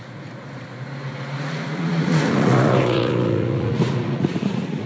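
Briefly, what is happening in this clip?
Two rally cars race past one after another on a gravel stage, engines at high revs.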